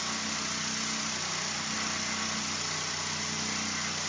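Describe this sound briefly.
Model Hero's steam engine (aeolipile) running under load: the brass sphere spins at about 660 rpm on steam from its 1.45 mm jets while winding up a string that lifts a 300 g water bottle. A steady hiss of steam jets over the gas burner, with a low steady hum beneath, unchanging throughout.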